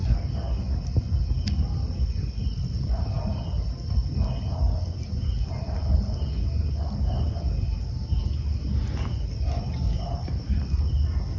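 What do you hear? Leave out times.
Night insects, crickets, keeping up a steady high drone with evenly repeating chirp pulses. Occasional faint crackles come from the wood fire.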